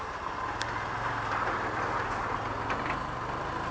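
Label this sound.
motorcycle engine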